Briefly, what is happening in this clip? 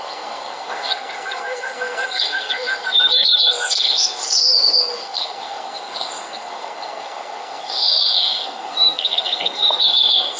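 Birds chirping in short runs of rapid high notes, again and again, over a faint steady hum.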